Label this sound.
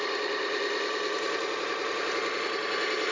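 RC dumper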